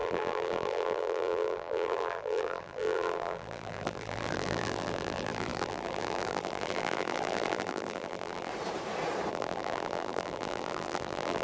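Passenger train passing close by. Its horn sounds a long chord that breaks off about one and a half seconds in, then three short blasts ending around three seconds in. After that the stainless-steel passenger cars rush past with a steady roar of wheels and clickety-clack on the rails.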